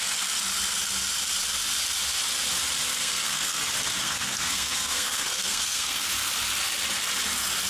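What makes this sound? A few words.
toy train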